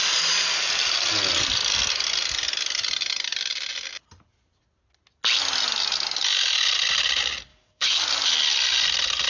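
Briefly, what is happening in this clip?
Corded angle grinder running on a steel door-hinge pin held in a vise.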